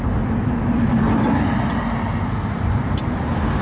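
Steady road traffic noise, swelling for a moment about a second in, with a few faint clicks.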